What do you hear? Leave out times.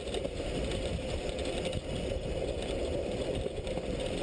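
Steam locomotive running along the track, heard close up from its side: a steady, loud, dense rumble of the engine's running gear and wheels on the rails.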